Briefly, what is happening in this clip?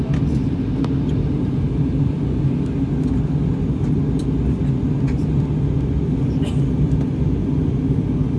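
Steady low rumble of a jet airliner's cabin noise, engines and airflow heard through the cabin from a window seat. The plane is descending toward landing.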